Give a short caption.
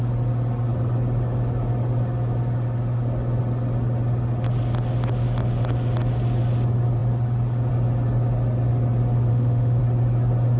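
Steady drone of a Cessna 182's six-cylinder piston engine and propeller heard inside the cabin in flight: a low, even hum with a hiss above it.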